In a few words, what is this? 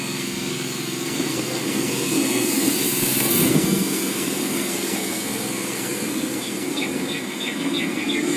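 electric train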